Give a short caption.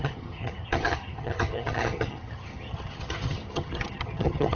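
Irregular light clicks and taps of handling noise, close to the microphone.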